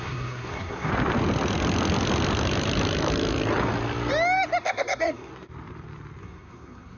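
Small Yamaha TT-R110 pit bike engine, an air-cooled four-stroke single, running on the move with heavy wind noise on the microphone. About four seconds in comes a quick run of about six high, arching chirps, and then the engine drops to a quieter idle as the bike slows.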